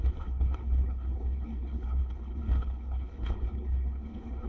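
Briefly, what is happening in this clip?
Mountain bike ridden fast over a bumpy dirt forest track, heard from a camera on the rider or bike: a steady low rumble of wind on the microphone and tyres on the ground, with frequent sharp clicks and rattles from the bike and mount jolting over the surface.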